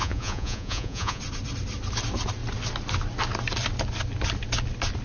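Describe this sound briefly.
A cloth rubbed briskly back and forth over the leather upper of an Allen Edmonds Acheson tassel loafer, buffing it in a steady run of quick, short strokes.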